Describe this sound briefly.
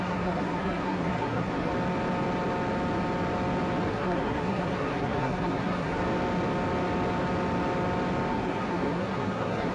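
Brushless electric motor and propeller of a small FPV flying wing, heard from its onboard camera: a loud whine held at one steady pitch, mixed with the rush of air over the airframe.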